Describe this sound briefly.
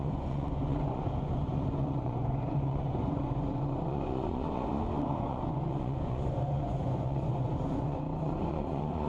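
Toro Rex TR250 250cc motorcycle engine running as the bike is ridden through slow turns, its pitch rising and falling several times with the throttle.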